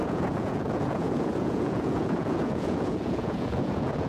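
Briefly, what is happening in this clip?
Wind buffeting the microphone.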